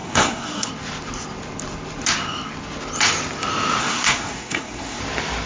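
Sharp clicks and taps of small parts being pressed and set into an opened Huawei Mate 20 Lite during reassembly: four distinct clicks spread over a few seconds, with fainter ticks between them.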